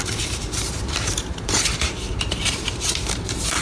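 Paper rustling and crinkling as small printed booklets and tissue paper are handled, with a few crisp snaps of paper, the loudest near the end.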